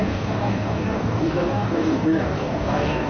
recorded june 20th, 2008.
project: "hasenbrot - a private sound diary"
Cologne, Germany